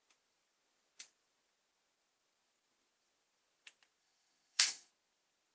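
Wooden rubber-band revolver handled and fired: a few light clicks from its wooden mechanism, then about four and a half seconds in one loud, sharp snap as it shoots a rubber band.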